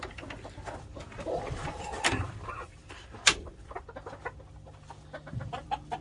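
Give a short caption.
Gamecocks clucking in their pens.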